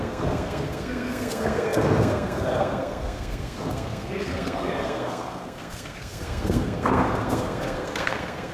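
Indistinct shouting from coaches and spectators echoing in a large hall, with a few sharp thuds from strikes landing, the loudest about one and a half seconds in and around six and a half to seven and a half seconds in.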